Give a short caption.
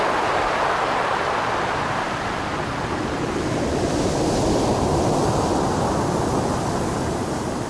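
Stormy sea surf on a pebble beach.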